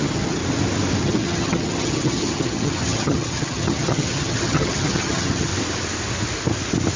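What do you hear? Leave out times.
A car driving slowly through deep floodwater. The engine hums steadily under a continuous rush of water sloshing and splashing around the car, with wind buffeting the microphone.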